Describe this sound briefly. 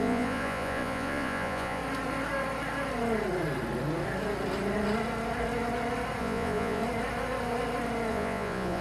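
Mini excavator's diesel engine running hard to drive a hydraulic auger boring into soil.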